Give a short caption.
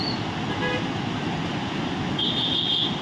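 Steady outdoor background noise.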